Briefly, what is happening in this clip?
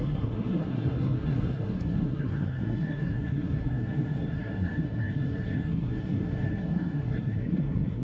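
Boeing 747's four General Electric jet engines spooling up to takeoff thrust, heard inside the cabin.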